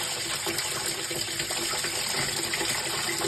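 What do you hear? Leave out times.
Running water gushing steadily, a continuous rush with no break.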